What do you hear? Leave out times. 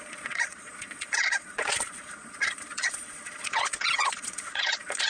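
Irregular light squeaks, scratches and small clicks from hands working parts at a truck door's window frame.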